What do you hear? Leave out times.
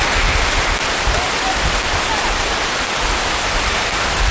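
Steady outdoor background hiss.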